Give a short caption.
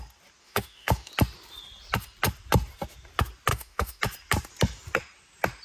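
Wood being worked by hand.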